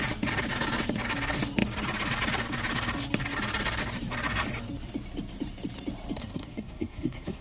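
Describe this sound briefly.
Nitrile-gloved hands handling small metal breaker parts.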